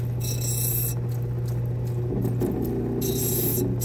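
Lapidary grinding wheel (600 grit) running with a steady motor hum, with short irregular bursts of high grinding noise as the opal is pressed against the wheel.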